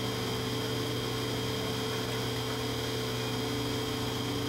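Steady electrical mains hum: a low, unchanging hum made of several even tones, with fainter high tones above it.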